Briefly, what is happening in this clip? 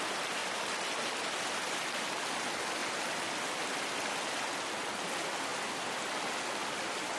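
Mountain stream's white water rushing over rocks.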